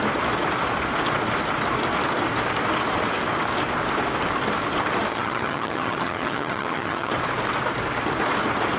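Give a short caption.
Steady rainfall, an even wash of rain noise that holds at one level throughout.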